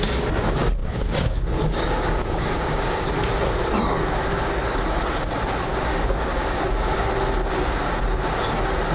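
Amtrak Empire Builder passenger car running at speed, heard from inside the car: a steady rumble of wheels on the rails with a low hum and scattered clicks.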